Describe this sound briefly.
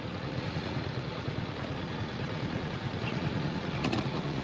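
Motorcycle engine idling and running at low speed, a steady low sound.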